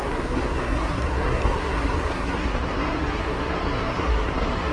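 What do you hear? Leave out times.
Steady rushing of a river's current, with a low, uneven rumble of wind on the microphone.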